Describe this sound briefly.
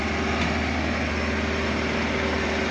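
Massey Ferguson 385 tractor's four-cylinder diesel engine running steadily under heavy load, hauling a sugarcane trolley heavy enough to lift the tractor's front wheels off the ground.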